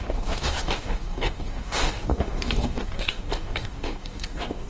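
A person chewing crunchy food with the mouth closed, close to a clip-on microphone: many irregular, crisp crunches and clicks.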